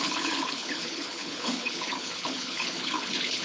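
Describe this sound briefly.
Water running into a kitchen sink amid scattered knocks and clatter of work at the sink.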